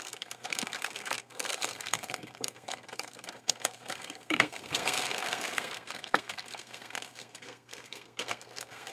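Clear plastic bag wrapped around a plastic model kit sprue, crinkling and crackling irregularly as it is handled, loudest about halfway through.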